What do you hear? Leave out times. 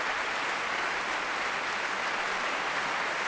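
Large concert-hall audience applauding steadily after an orchestral performance: a dense, even wash of many hands clapping.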